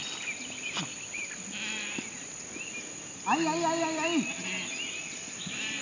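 A goat bleats once, a long call of about a second, a little past halfway through. Faint short chirps and a steady high-pitched hiss sound throughout.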